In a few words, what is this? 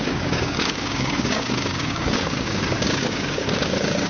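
car engine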